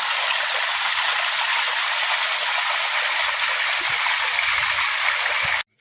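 Water gushing from two pipe outlets and splashing into a concrete tank: a loud, steady rush that cuts off suddenly about five and a half seconds in.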